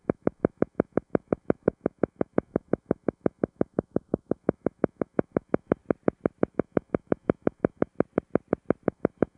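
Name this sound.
pulsed tone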